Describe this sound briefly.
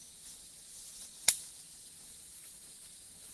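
Flame of a burning tyre torch on a bamboo pole hissing and crackling faintly as it is held into a wasp nest in the ground.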